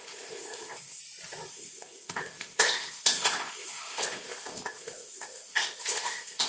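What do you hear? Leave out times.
A steel slotted spoon scraping and clinking against a steel kadhai while stirring maize poha frying in oil, over a faint frying sizzle.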